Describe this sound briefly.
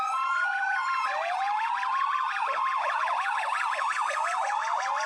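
Several Czech police car sirens sounding together.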